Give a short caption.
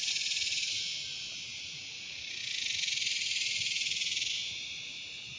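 Dog-day cicadas buzzing.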